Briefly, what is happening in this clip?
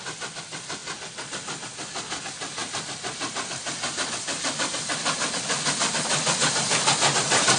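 Victorian Railways K-class 2-8-0 steam locomotive passing under steam. Its exhaust beats grow louder as it approaches.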